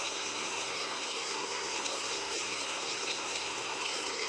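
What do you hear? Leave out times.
Steady hissing, rushing noise, strongest in the upper range, with faint wavering tones running through it: the noise bed of a subliminal audio track.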